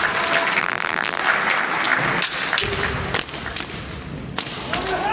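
Kendo bout in a large hall: a spell of clapping for the first two seconds or so, then a few sharp knocks of bamboo shinai and stamping feet, and a fighter's shout (kiai) near the end.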